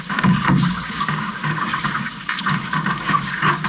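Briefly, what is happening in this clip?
Water rushing and splashing along the hull of a six-person outrigger canoe under way, with the splashes of the crew's paddle strokes coming again and again.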